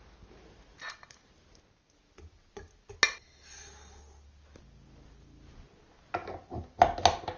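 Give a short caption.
Glass dishes and a stainless steel mixing bowl clinking and knocking a few scattered times as butter, sugar and salt are tipped into the bowl.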